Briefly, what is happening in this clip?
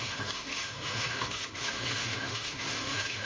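Coffee beans being stirred in a clay roasting pot: a steady scraping and rustling made of many small ticks.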